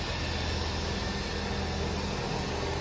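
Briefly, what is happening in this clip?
A fire engine's diesel engine running steadily.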